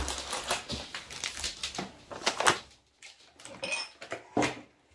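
Plastic food packets crinkling and rustling as they are handled and moved, then a few separate knocks as items are set down on a wooden table, with one brief ringing clink about three and a half seconds in.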